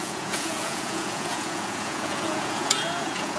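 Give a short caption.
Egg omelette frying on a large round flat griddle, a steady sizzle, with a few sharp clicks of a metal spatula on the griddle.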